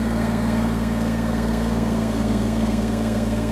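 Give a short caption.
Kubota BX compact tractor's three-cylinder diesel engine running at a steady, unchanging speed.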